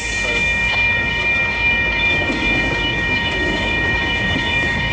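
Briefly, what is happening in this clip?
Level-crossing warning bell ringing steadily over the low rumble of a CN diesel locomotive moving across the crossing at switching speed.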